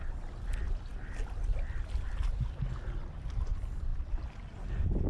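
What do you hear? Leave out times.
Wind buffeting the microphone over sloshing sea water around a wader in the shallows.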